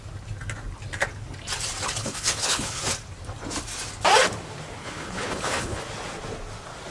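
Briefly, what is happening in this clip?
Someone moving about a small wooden room: clothing rustling, things being handled and scraped, and scattered knocks.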